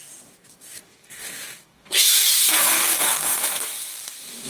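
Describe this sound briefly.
TIG welder arc tacking rolled steel exhaust cones.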